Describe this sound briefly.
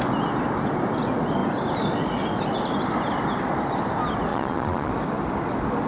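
Outdoor ambience.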